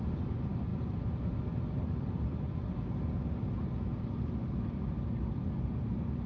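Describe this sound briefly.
Steady in-cabin drone of an Embraer E175 in flight on approach: the airliner's GE CF34-8E turbofan engines and the rush of air past the fuselage, an even low roar with one steady hum, unchanging throughout.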